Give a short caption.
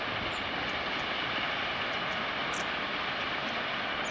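Steady industrial noise from a lime works and quarry: an even, dense rumble and hiss with no distinct engine note standing out.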